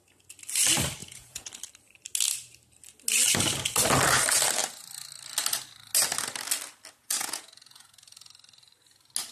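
Wyvron and Spryzen Beyblade Burst spinning tops clattering against each other and the plastic stadium in irregular bursts of sharp clicks and rattles, with a faint spinning hum between the hits.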